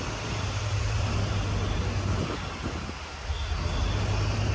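Steady vehicle rumble: a low, even drone under a wash of outdoor noise, dipping briefly partway through.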